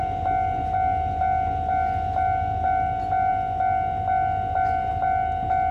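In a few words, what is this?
level crossing bell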